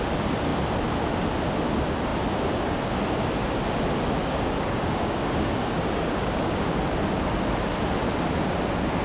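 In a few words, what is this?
water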